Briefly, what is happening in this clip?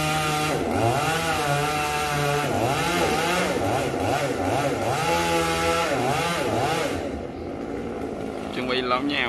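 Chainsaw cutting through the trunk of a yang (dipterocarp) tree.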